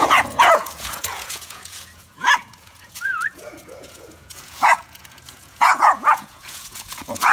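Dogs barking during play: about a dozen short, sharp barks, many in quick runs of two or three, with short pauses between.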